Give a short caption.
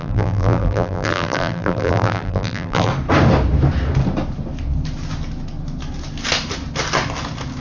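Hands opening a box of Panini Titanium hockey cards and tearing into the packs: irregular crinkling, tearing and sliding of pack wrappers, cardboard and cards, with small taps as things are set down.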